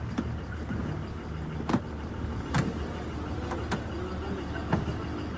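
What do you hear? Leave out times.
A motor vehicle engine runs steadily. Several sharp knocks and clacks sound through it as solar street-light units and their cardboard packing are handled.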